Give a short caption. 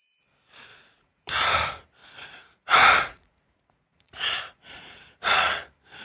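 A man breathing heavily and panting.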